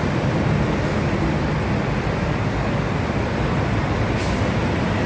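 Steady low rumbling city background noise, with no distinct events standing out.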